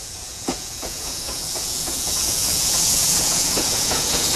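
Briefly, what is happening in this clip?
Steam-hauled passenger train, a C58 steam locomotive and its coaches, passing close by. The wheels clack irregularly over the rail joints, with a rushing hiss as it goes by, and the sound fades as the last coaches pass.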